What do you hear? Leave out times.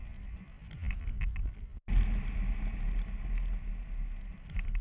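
Wind rush and engine rumble from a motorcycle at road speed, heard through a bike-mounted camera, with a few light ticks.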